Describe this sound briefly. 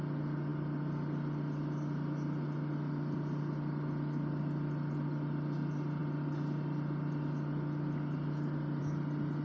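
Steady interior drone of an LIRR M7 electric commuter car, a constant low hum that holds even throughout.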